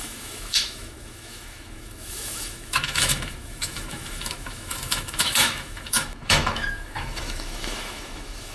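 A few sharp clicks and knocks, the loudest a little over halfway through, over a faint steady low hum.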